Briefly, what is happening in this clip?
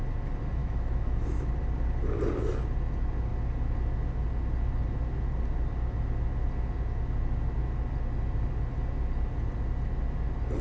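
Steady low hum in the room.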